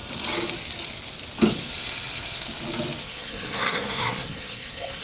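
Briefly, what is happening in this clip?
Burger patties sizzling steadily on a charcoal grill, with a metal spatula clicking and scraping against the grill grate many times as the burgers are moved and flipped.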